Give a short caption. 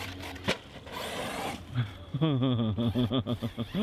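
A radio-controlled desert buggy on a 6S battery running over a dirt track.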